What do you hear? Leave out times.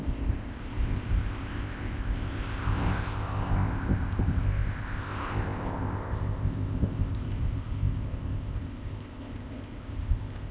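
Wind buffeting an action camera's microphone on a moving bicycle.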